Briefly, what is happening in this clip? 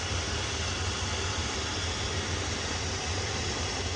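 Steam hose blasting steam into a frozen tanker trailer's valve box to thaw the valve: a loud, steady hiss.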